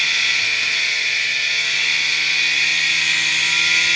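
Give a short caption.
Snowmobile's two-stroke engine running at trail-riding speed, a steady drone whose pitch drifts slightly with the throttle, over a steady hiss.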